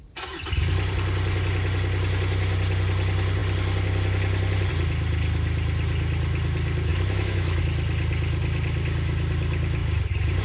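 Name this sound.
derrick engine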